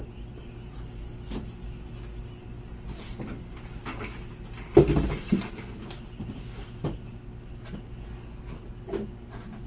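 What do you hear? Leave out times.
Scattered knocks, clicks and clatter of things being handled and set down.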